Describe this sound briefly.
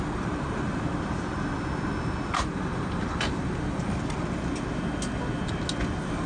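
Steady cabin noise of an Airbus A380 airliner in flight, an even low rumble and rush of engines and airflow.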